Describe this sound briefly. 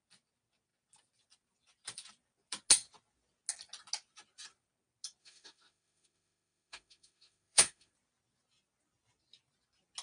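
Scattered clicks and knocks of plastic and metal as a studio easel's expandable canvas-holder arms and clamps are adjusted by hand.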